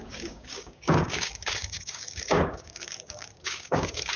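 A run of irregular sharp knocks and crunching thuds, several strong ones spaced about a second or so apart with smaller ones between them.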